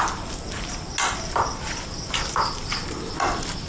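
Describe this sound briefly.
Steel spoon stirring a thick grated-potato batter in a stainless steel bowl, with irregular clinks and scrapes of metal on metal.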